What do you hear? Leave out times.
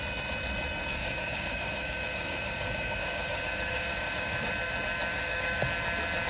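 Small LEGO electric motor whirring as it drives a train of plastic gears, over a steady hiss.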